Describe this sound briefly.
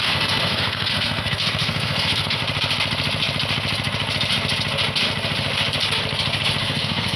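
Tomo Vinković 523 tractor's engine running steadily under load as it drives a rear rotary tiller through the soil, with a few brief knocks along the way.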